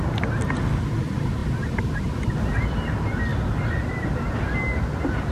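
Steady low outdoor rumble with a few faint, short high chirps in the middle.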